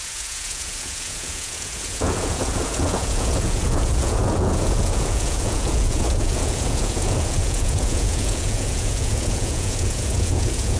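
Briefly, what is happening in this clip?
Thunderstorm: steady rain hissing.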